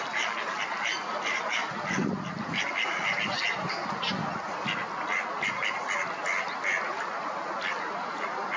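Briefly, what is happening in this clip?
Mallard ducks quacking on the water: a run of short, repeated calls.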